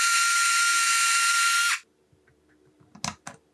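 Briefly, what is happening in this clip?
Cordless electric screwdriver driving small screws into 3D-printed plastic parts.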